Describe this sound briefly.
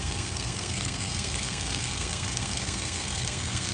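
Vegetables frying in a pan on the stove: a steady, unbroken sizzle with a low rumble underneath.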